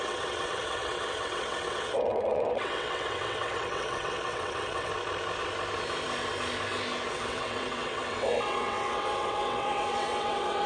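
Amewi G704E RC excavator's electric motors and gearboxes whirring as the arm and grapple move, with a steadier, higher whine joining about eight and a half seconds in.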